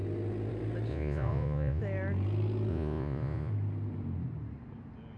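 A motor vehicle's engine running close by with a steady low hum, fading away about four and a half seconds in.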